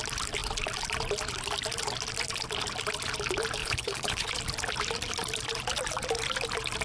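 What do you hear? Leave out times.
Water trickling and splashing over rocks, a constant run of small drips and splashes, with a faint steady hum underneath.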